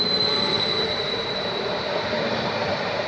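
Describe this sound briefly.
Several trains passing one after another. A Westfalenbahn electric multiple unit comes in with a rising rush and a high whine.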